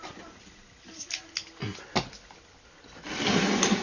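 Handling noise from the home-built disc of curved metal segments: a few light clicks and taps, then a louder scraping rustle lasting under a second near the end as the disc is slid and lifted off the bench.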